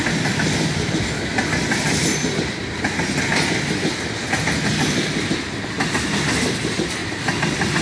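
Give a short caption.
Tank cars of an oil freight train rolling past close by, their steel wheels clattering over the rail joints in a steady, rhythmic clickety-clack.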